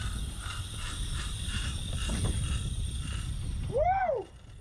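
Fishing reel cranked fast, its gears whirring in a rhythmic churn of about three turns a second, over wind rumbling on the microphone. A shout of 'woo!' comes near the end.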